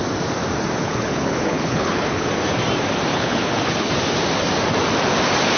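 Ocean surf breaking and washing up a sand beach: a steady, even rush of waves.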